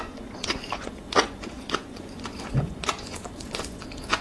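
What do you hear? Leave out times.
Close-miked chewing of marinated beef bulgogi with enoki mushrooms and rice: steady wet mouth sounds and small clicks.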